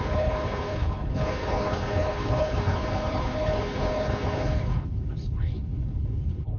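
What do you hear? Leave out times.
A long, loud, steady horn-like tone of several pitches held together over a low rumble.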